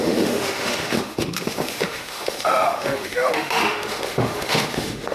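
Utility knife slitting the packing tape on a cardboard box, then the cardboard flaps being worked open: scraping and crackling of tape and cardboard with scattered sharp clicks.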